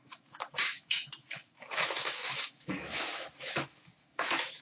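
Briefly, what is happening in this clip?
A sealed cardboard box of trading-card packs being cut open by hand and its wrapped packs pulled out and set down: an irregular run of crinkling, tearing and rustling of shrink-wrap, cardboard and pack wrappers.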